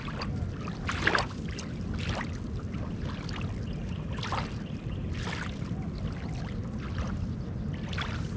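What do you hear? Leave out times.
Small wavelets of a calm sea lapping at a sandy shoreline: many small, irregular splashes and trickles over a steady low wash.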